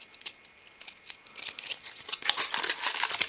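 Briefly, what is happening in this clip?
A few light clicks of trading cards being handled.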